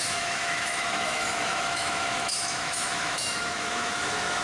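Steady hum of running mask-making machinery with a constant mid-pitched whine, broken by a few short hissing bursts.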